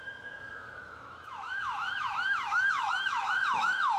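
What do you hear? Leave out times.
Ambulance sirens: a slow rising and falling wail.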